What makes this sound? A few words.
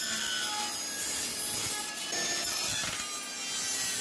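table saw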